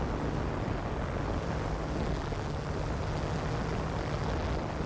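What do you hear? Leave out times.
Yuneec Q500 quadcopter's motors and propellers running steadily in flight, heard close up from the drone itself: a steady low hum with a rushing noise over it.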